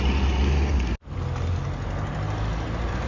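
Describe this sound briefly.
Fiat 500 towing a motorcycle trailer pulling away and driving off, its engine running with a steady low hum.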